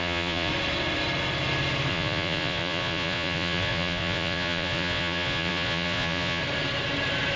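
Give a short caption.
Diesel locomotive engines idling steadily, with the pitch of their low tone shifting slightly a few times.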